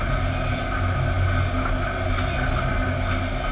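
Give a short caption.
Steady drone of sawmill machinery: the motors and chain conveyors of a fence-board line running, with a strong low hum and several steady tones above it.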